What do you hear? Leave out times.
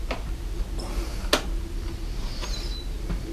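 Scattered light clicks and knocks of plastic and metal parts as a Homelite chainsaw's chain-brake assembly is worked apart by hand.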